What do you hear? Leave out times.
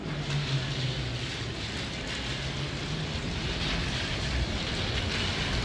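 City street traffic.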